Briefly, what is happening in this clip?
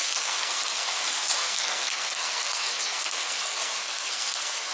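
Steady hiss of falling water, with scattered sharp drop-like ticks over it.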